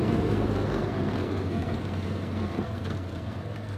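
Side-by-side UTV engine running steadily as it drives along a paved road, a low steady hum with road and wind noise, slowly getting a little quieter.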